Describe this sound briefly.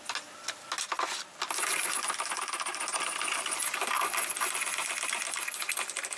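Rubber-gloved hands scrubbing and handling aluminium moka pot parts in a tub of cleaning liquid: dense scratchy rubbing with small clicks and clinks, in stretches broken by several short pauses.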